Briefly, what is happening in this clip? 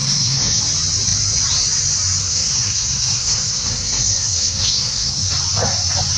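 Insects droning with a steady high-pitched buzz, with a few faint short chirps over it.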